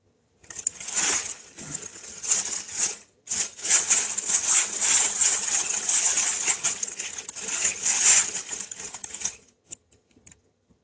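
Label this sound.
plastic bag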